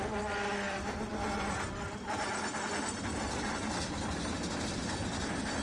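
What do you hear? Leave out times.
Freight cars rolling past, wheels clicking over rail joints.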